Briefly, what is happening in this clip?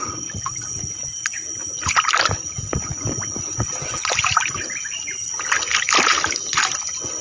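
Shallow swamp water sloshing and splashing in irregular bursts as it is stirred by hand, over a steady high-pitched insect drone.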